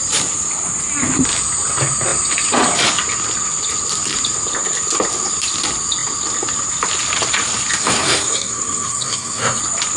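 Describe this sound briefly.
Steady high-pitched drone of insects, with a fainter lower steady tone beneath it. Scattered short rustles and clicks come from hands working dry vines and soil in a wooden planter box.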